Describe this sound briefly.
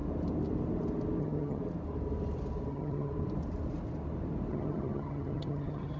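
Steady low road and engine noise inside a moving car's cabin.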